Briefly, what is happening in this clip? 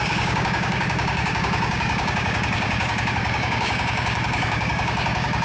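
Small single-cylinder diesel engine driving a portable hydraulic water-well drilling rig, running steadily under load with a fast, even chugging beat and a steady whine over it.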